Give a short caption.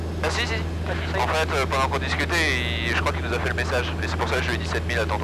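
Robin DR400 light aircraft's piston engine and propeller running steadily in flight, heard from inside the cockpit as an even, low drone.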